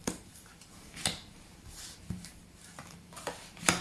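Oracle cards being drawn from a fanned spread and laid down one at a time on a cloth mat: about five faint, light taps and clicks spread across the few seconds, the last one the loudest.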